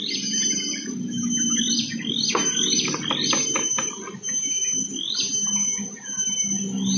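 Birds calling with short chirps repeated in quick groups, over a steady high-pitched whine and a low hum.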